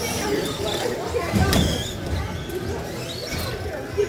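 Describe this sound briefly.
Electric RC short-course trucks racing: motor whines rising and falling in pitch as the cars accelerate and brake, with a couple of sharp knocks from the cars on the track.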